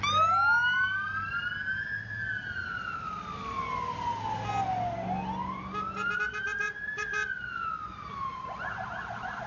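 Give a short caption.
Emergency vehicle sirens: a wail sweeping slowly up and down several times.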